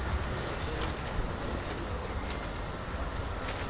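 Steady low rumble of street traffic, with a vehicle going by.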